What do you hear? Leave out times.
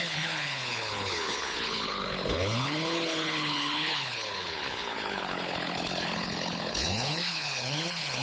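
Stihl MS 660 two-stroke chainsaw cutting through a thick trembesi log.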